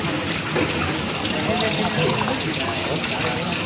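Indistinct voices of several people talking at a distance over a steady low hum, with no clear words.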